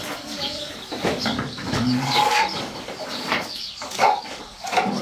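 Chickens clucking in short, scattered calls, quieter than the talk around them.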